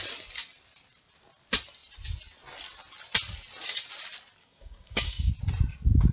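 Rustling of brush and bamboo stems with sharp snaps and clicks about every second and a half as someone pushes through a dense thicket. Muffled low rumbles of jostling on the microphone come near the end.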